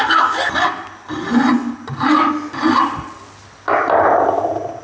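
Flat hand file being stroked across the cut end of an aluminium thread-repair bushing on a Linkert carburetor's float-bowl stem, several separate strokes smoothing the cut edge. A sharper scrape just before the end then fades away.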